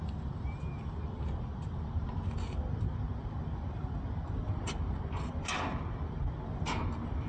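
Sharp metal clanks and knocks from gear being handled on a car-hauler trailer, a handful spread through the second half, the loudest about five and a half seconds in, over a steady low rumble.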